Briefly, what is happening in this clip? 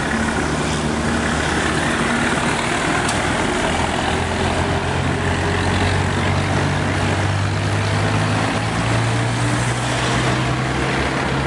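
Vintage farm tractor engines running as a line of tractors drives slowly past, with cars among them. There is a steady, low engine note throughout.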